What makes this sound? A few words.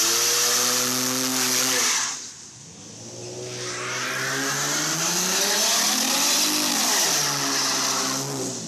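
car engine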